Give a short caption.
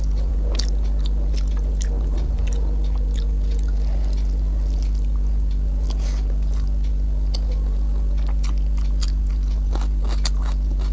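Close-miked mouth sounds of a person eating rice and curry by hand: chewing and biting with many scattered sharp clicks, a few of them louder, over a steady low hum.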